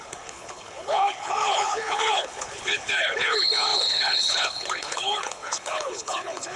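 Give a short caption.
Several voices shouting across a football field while a play runs.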